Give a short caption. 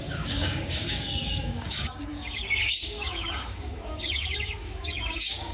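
Budgerigars chirping: many short, high, repeated calls throughout.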